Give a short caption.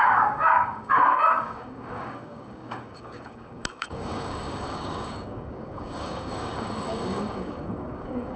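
A puppy barking in two short bursts.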